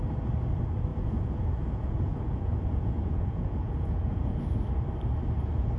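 Steady low road and drivetrain rumble inside the cab of a Ford Super Duty pickup cruising at freeway speed, with no sudden knocks or changes.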